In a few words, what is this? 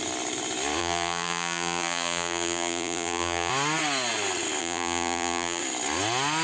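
pole pruner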